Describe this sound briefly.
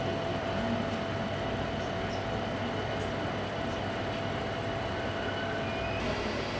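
3D printer running as it prints.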